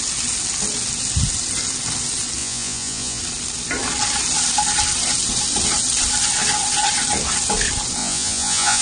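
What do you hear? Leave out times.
Finely diced onion sizzling as it fries in a cast-iron skillet, stirred and scraped with a wooden spoon, with irregular knocks of the spoon against the pan.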